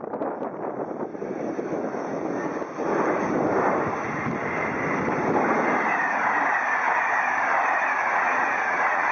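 A passenger train passing at speed with a steady rush of wheels on rails. In the first seconds a regional electric multiple unit runs by. From about three seconds in it grows louder and stays so as an Intercités train hauled by BB 22265, a BB 22200-class electric locomotive, passes with its coaches.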